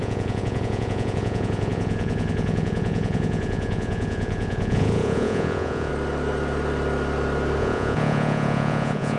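Honda EU2000i inverter generator's small single-cylinder four-stroke engine running steadily just after starting, with eco mode off. About four and a half seconds in its note shifts as the choke is taken off, and it settles at about 4,300 rpm, changing tone once more a little later.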